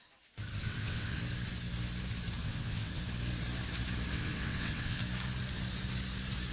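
Motorcycle engine idling steadily. It cuts in abruptly about half a second in, with a fast, busy ticking over the low engine note.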